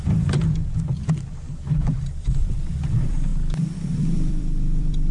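Bass boat on the water: a low rumble with scattered knocks and clicks on the deck, then from about four seconds in a steady hum from the bow-mounted electric trolling motor running.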